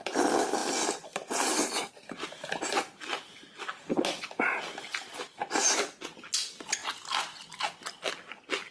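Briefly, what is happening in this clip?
Close-miked mukbang eating.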